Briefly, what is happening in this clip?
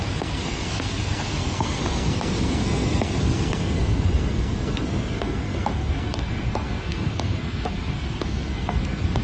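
Beach paddle ball (matkot) rally.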